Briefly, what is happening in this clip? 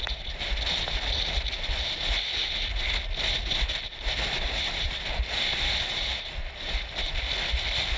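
Wind buffeting a handheld camera's microphone: a steady, heavy low rumble that dips briefly now and then, over the hiss of ocean surf breaking on rocks.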